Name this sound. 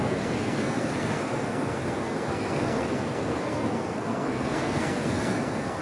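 ocean waves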